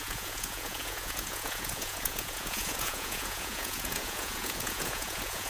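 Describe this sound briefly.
Steady rain falling.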